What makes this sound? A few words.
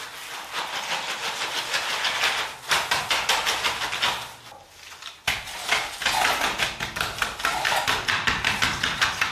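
hand tools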